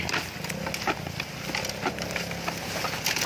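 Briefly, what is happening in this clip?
Footsteps crunching through dry leaf litter and snapping dead twigs and branches, with irregular sharp cracks in quick clusters.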